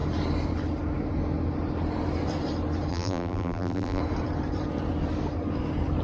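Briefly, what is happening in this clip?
Steady low mechanical hum, like a running engine.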